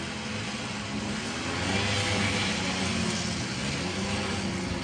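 Snowmobile engine running, getting louder about one and a half seconds in as the sled pulls away across the snow.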